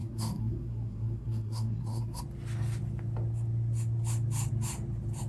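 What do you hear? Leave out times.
Charcoal pencil scratching on drawing paper in groups of quick short strokes with pauses between, over a low steady hum.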